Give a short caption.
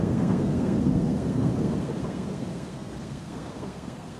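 Thunder rolling in long low rumbles over steady rain.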